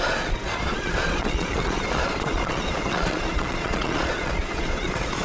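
Cube Stereo Hybrid 140 electric mountain bike rolling fast over a gravel and dirt trail: steady tyre crunch with frequent small clacks and rattles from the bike over the bumps, and wind buffeting the microphone.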